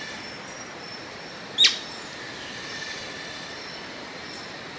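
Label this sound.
flycatcher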